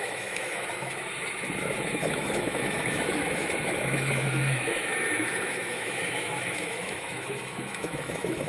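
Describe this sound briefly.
Scuba divers' exhaled bubbles and regulator breathing, heard through an underwater camera housing.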